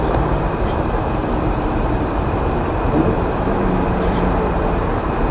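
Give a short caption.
Crickets chirping: a steady, high, pulsing trill.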